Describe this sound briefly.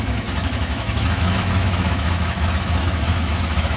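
The 496-cubic-inch big-block Chevrolet V8 of a 1970 Chevelle, with a flat-tappet cam and full exhaust, idles steadily.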